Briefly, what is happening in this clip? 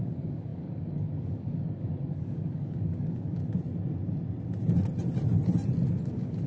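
A car driving on a snowy road, heard from inside the cabin: steady engine and tyre rumble.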